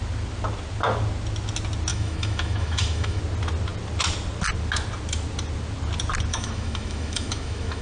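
Scattered metallic clicks and clinks of a long socket and torque wrench being fitted onto a fuel injector of a first-gen Cummins 12-valve, with one louder sharp knock near the middle, over a steady low hum.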